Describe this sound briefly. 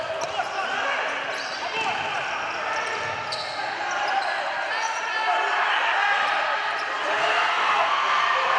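Live game sound of a futsal match in an echoing sports hall: crowd and player voices throughout, with the occasional thud of the ball being kicked on the hard court.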